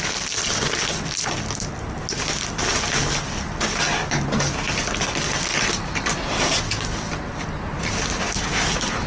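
Plastic shipping bag crinkling and rustling as it is handled and turned over in the hands, with irregular crackles and sharp clicks.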